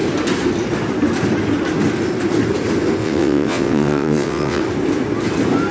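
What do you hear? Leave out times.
Bumper cars running on the ride's metal floor: a steady rolling rumble throughout, with a few sharp knocks.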